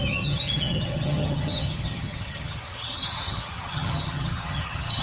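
Outdoor ambience: scattered short bird chirps, roughly one every second, over a low, uneven rumble.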